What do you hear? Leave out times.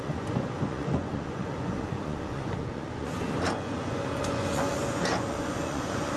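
2004 Link-Belt 330 LX long-reach excavator's diesel engine running steadily under working load.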